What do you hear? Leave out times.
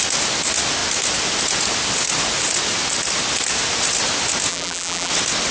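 A finger drawn again and again across the paint-loaded bristles of a toothbrush, spattering watercolour paint.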